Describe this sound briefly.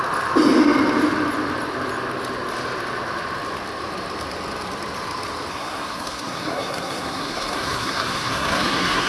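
H0 scale model trains running on a layout: the steady hum of the model locomotives' electric motors and their wheels running over the track.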